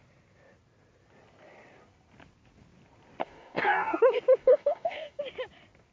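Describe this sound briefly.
Laughter.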